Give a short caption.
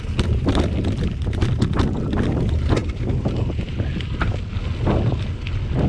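Wind buffeting the microphone of a camera on a moving mountain bike, mixed with tyre rumble and frequent rattles and knocks from the bike over a bumpy dirt trail.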